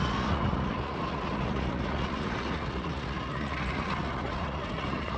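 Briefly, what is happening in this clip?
Segway X260 electric dirt bike riding off road.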